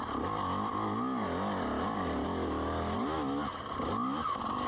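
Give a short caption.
A TM EN300 two-stroke dirt bike engine being ridden, its revs rising and falling again and again with the throttle.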